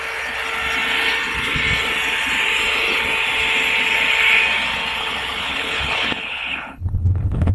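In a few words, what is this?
sprinkler spray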